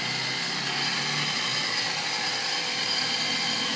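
Small electric house water pump running steadily, a constant hum with a high whine over it. It is running unprimed, switched on but not yet moving water.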